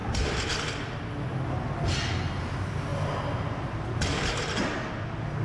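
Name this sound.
barbell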